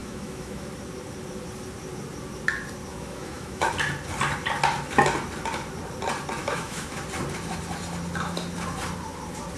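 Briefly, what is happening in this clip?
Scattered small clicks, taps and clinks of paint jars and a brush being handled while paint is picked up for mixing.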